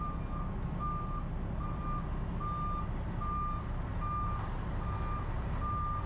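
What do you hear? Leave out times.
A truck's reversing alarm beeping in an even, steady rhythm over the low rumble of a diesel semi-truck engine, heard from inside the cab.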